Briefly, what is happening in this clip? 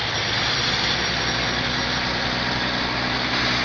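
Diesel railcar train pulling out of a station: the underfloor diesel engine runs steadily.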